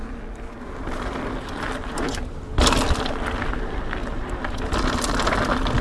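Ibis Ripmo mountain bike riding fast down a rough dirt singletrack: tyres rolling on dirt and the bike rattling and clicking over the trail, with wind on the helmet camera. It gets suddenly louder a little over two seconds in.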